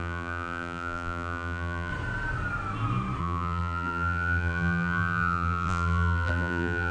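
Several police sirens wailing at once, their slow rising and falling tones overlapping, over a low rumble.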